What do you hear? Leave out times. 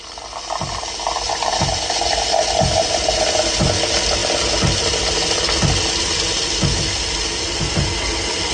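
Fully automatic coffee machine dispensing frothed milk into a glass.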